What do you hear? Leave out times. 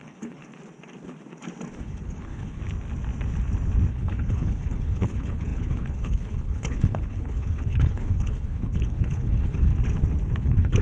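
Mountain bike rolling down a dirt and rock trail, with sharp clicks and rattles from the bike and tyres.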